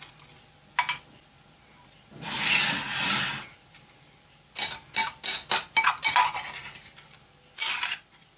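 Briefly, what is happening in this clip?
Metal spoon scraping and clinking against a glass mixing bowl while scooping out sticky flake-and-honey dough: irregular sharp clinks.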